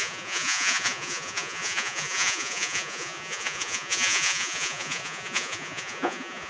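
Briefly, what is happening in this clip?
Oil sizzling with many small pops on a hot pan as it is brushed over a cooking wheat-flour sweet dosa.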